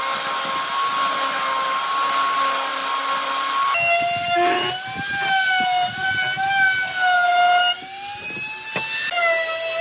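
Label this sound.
power tools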